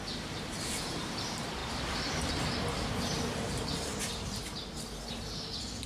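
Small birds chirping repeatedly over a steady background hiss that swells and fades in the middle.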